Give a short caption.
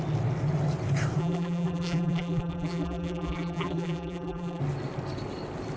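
Chicken curry simmering in a stainless steel pot, the sauce bubbling with scattered small pops over a steady low hum from the cooker.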